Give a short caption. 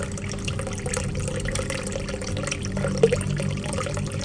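Aquarium air stones bubbling and tank water splashing: a steady faint fizzing patter. A low steady hum runs underneath.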